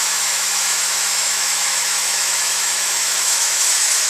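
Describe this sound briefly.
Small 1.5-volt DC motors and fans of a homemade four-motor hovercraft running steadily with a high whirring whine. They are over-driven from a 3.7-volt LiPo, which makes them overheat. A few brief louder surges come.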